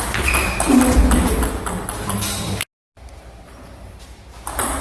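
Table tennis rally: a celluloid-type ball being struck by the bats and bouncing on the table, heard as a run of sharp clicks. About three seconds in, the sound cuts out briefly and then comes back quieter.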